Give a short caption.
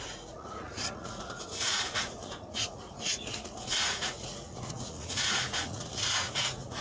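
A molded chunk of dry, gritty sand being squeezed and crumbled in the hands, over a low rubbing grit.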